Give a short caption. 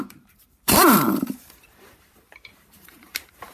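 Impact wrench hammering on a crankshaft pulley bolt to loosen it: three short bursts.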